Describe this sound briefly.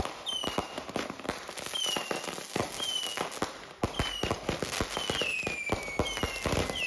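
Fireworks going off in a fast barrage of pops, bangs and crackling.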